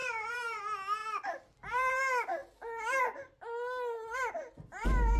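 An infant crying in a series of long, wavering wails. A loud low rumble joins the last wail near the end.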